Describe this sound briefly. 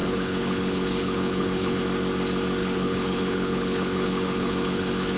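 Small air compressor running with a steady hum and a fast, even pulse, supplying air to a UGears wooden pneumatic engine kit.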